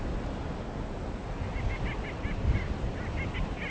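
A flock of sandgrouse calling in flight: a run of faint, short, repeated calls that begins a little before halfway, over a low rumble.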